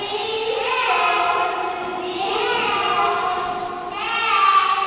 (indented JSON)
{
  "title": "Galerie Futura, Holeckova ulice",
  "date": "2011-12-18 17:48:00",
  "description": "Inside the Futura a gallery for conemporary arts with my dougter, singing, make a photo and lets leave.",
  "latitude": "50.07",
  "longitude": "14.39",
  "altitude": "226",
  "timezone": "Europe/Prague"
}